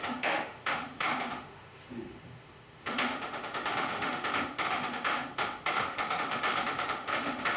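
Wooden drumsticks striking a drum practice pad: a few sharp hits, a pause of about a second and a half, then a long run of fast, dense taps with a brief break near the end.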